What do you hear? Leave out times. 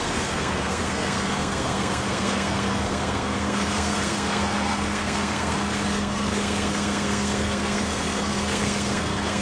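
Fire engine's pump engine running steadily at high revs while it feeds the hose lines, a constant drone under a steady rushing hiss.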